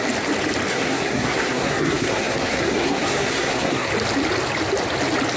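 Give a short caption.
Steady rushing of river water flowing around a person wading in it, with small scattered splashes and ticks as the cast net is handled.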